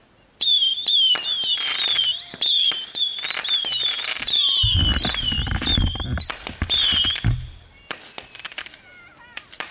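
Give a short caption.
Ground-launched firework going off.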